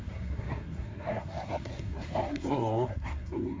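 A dog whining once, a short call that falls and then rises in pitch about three seconds in, over people talking.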